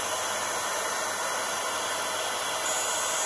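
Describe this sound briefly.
X-Carve desktop CNC router's spindle running at high speed while a 1/8-inch bit mills through 2 mm aluminium sheet: a steady, high-pitched whirring hiss.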